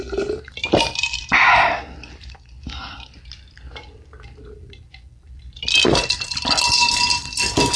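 Drinking water from a glass: a few small clicks and swallows, then, from about five and a half seconds in, a louder run of glass clinks and knocks with a ringing tone as the glass is handled and set down.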